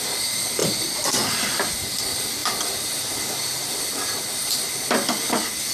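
Portable gas canister stove's burner hissing steadily, with a string of short sharp metal clicks and knocks from pliers and the lead pot being handled, the loudest few about five seconds in.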